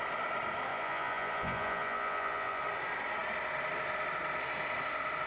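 Steady whine and hum of small electric motors driving radio-controlled model construction machines, with a short low thump about one and a half seconds in.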